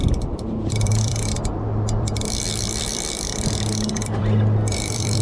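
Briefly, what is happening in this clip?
Spinning reel on a hard-bent jigging rod working under a hooked fish: its mechanism ticks rapidly in three stretches.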